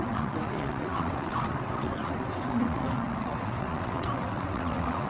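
A flock of Canada geese giving short, low calls every second or so, over steady outdoor background noise with faint voices.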